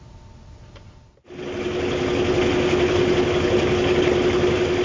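Maytag MVWP575GW top-load washer spinning its tub: a steady machine whir with a constant hum, starting suddenly about a second in after a faint background hum.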